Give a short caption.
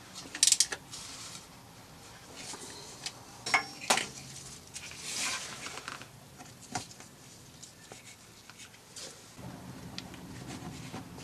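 Ratchet and socket working loose the fill plug on a Honda S2000 transmission: irregular sharp metallic clicks and clinks of the tool and plug.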